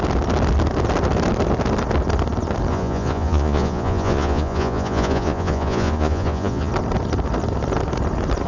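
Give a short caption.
Helicopter rotor and engine running steadily, heard from inside the cabin as a loud, unbroken rumble.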